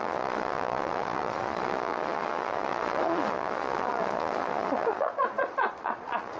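Heavy rain falling steadily as an even hiss. A little over four and a half seconds in, the hiss thins and a quick run of about a dozen short, high-pitched sounds follows, five or six a second.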